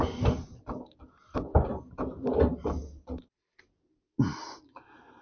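Irregular knocks and clatter of tools or equipment being handled, then a single thump about four seconds in.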